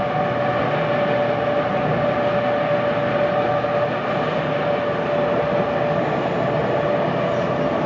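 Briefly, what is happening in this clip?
Interior running noise of a C751B metro train on the East West Line: wheels rumbling on the track, with the steady high whine of its Fuji Electric IGBT-VVVF traction equipment.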